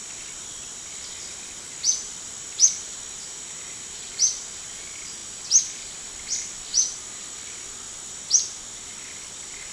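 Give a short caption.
Outdoor insect drone, a steady high-pitched hum.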